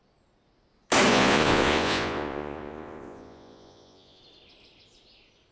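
A single rifle shot from a Yugoslav Mauser M48A in 8x57 IS, firing a handload with period bullets and period powder, about a second in. The report echoes and fades away over about three seconds.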